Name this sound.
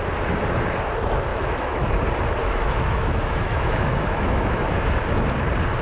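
electric scooter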